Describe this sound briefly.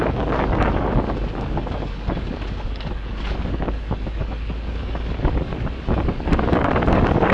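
Heavy wind buffeting on the microphone from a moving vehicle, over the vehicle's low rumble on a rough dirt road with scattered knocks from the bumps.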